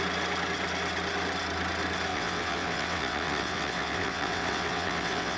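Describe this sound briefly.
Milling machine end mill cutting a flat into a heat-treated steel shank: a steady motor hum under the continuous scraping noise of the cut, which goes pretty hard through the hardened metal.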